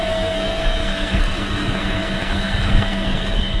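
Toyota Corolla engine idling: a low, steady rumble.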